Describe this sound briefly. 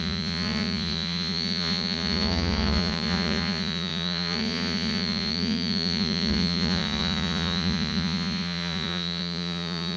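Electric motors and propellers of an X550AIOP multicopter, heard from its own onboard camera in flight: a steady buzzing hum with a high whine above it, both wavering up and down in pitch as the throttle changes.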